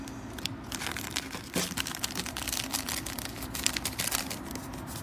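Foil drink-mix sachet crinkling and crackling as it is handled and folded in the hands, a run of small irregular crackles.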